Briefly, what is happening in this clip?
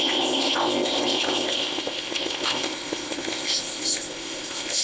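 Hot-dip galvanizing kettle with steel scaffolding standards in the molten zinc: a steady, water-like hiss and bubbling over a constant hum, with scattered metal knocks and clinks from the workers' rods and the rack.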